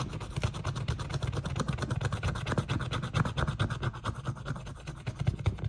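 A metal-tipped scratcher scraping the glitter coating off a scratch-off sticker on a paper page, in a fast, even run of short scratching strokes.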